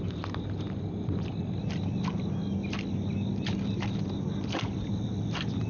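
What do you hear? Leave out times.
Scattered sharp clicks and taps from handling a baitcasting rod and reel while casting and working a jig, about four loud ones and several softer ones, over a steady low hum.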